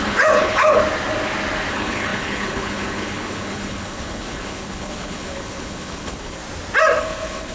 Marrakech: Stray dog at night/ Streunender Hund in der Nacht
Marrakesh, Morocco